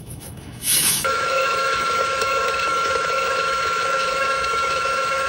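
Electric stand mixer switching on about half a second in and then running steadily with a flat beater in a stainless steel bowl, a constant motor whine as it mixes bread dough.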